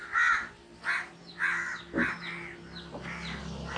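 Crows cawing faintly in the background: a string of short, hoarse caws about one every half second.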